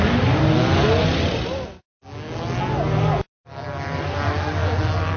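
Race car engines revving and passing at speed, their pitch rising and falling. The sound comes as three short clips cut together, broken by sudden silences about two seconds and three and a half seconds in.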